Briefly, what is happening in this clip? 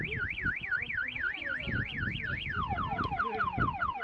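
Car alarm siren cycling through its tones.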